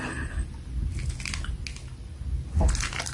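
Close-miked biting and chewing of a hard-frozen red bean and taro ice cream bar, with clusters of sharp crunches about half a second in and again around two and a half seconds in.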